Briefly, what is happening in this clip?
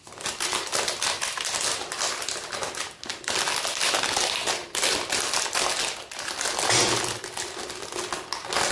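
Shiny plastic Magnum ice cream bar wrappers crinkling and crackling as they are handled, peeled and torn open, in irregular bursts with short pauses.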